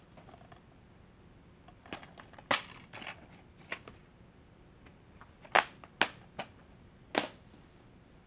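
Black plastic DVD case being handled, opened and snapped shut: a series of sharp plastic clicks and snaps, a few about one and a half to three and a half seconds in and the loudest cluster about five and a half to seven seconds in.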